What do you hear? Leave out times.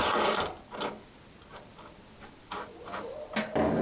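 Scattered metal clicks and knocks from a gun rack's parts being handled, as its rear support is loosened with a screwdriver and slid along the rail.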